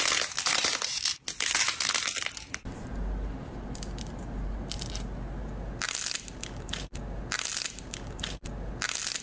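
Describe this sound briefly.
Clay slime being squeezed, bent and pulled apart by hand.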